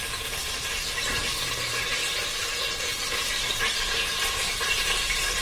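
Mustard seeds and urad dal frying in hot oil in a pressure cooker base: a steady sizzle with a few small crackles, as the seeds heat toward spluttering.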